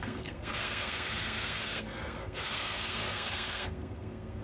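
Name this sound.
breathing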